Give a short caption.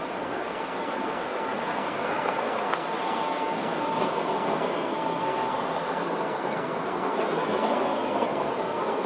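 Low-floor electric tram pulling away and running past close by on its track.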